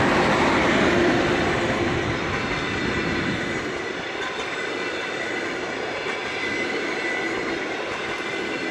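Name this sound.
passenger train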